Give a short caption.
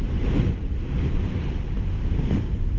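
Wind buffeting the microphone: a loud, steady low rumble that swells with stronger gusts a few times.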